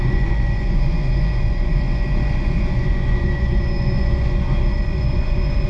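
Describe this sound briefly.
Small helicopter's rotor and engine running.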